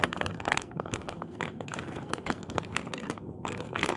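Plastic squishy packaging crinkling as it is handled and turned over in the hands, with a brief lull about three and a half seconds in.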